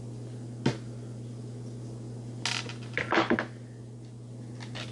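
A hex driver and needle-nose pliers clicking against a small metal screw and link on a plastic RC crawler chassis as an upper-link screw is worked loose. One sharp click comes about a second in, then a quick cluster of clinks and knocks around the middle, with a few faint ticks near the end, over a steady low hum.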